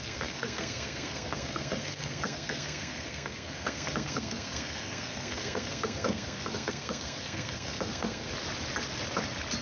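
Chicken pieces frying in hot oil in an iron karahi wok, a steady sizzle full of small crackling pops.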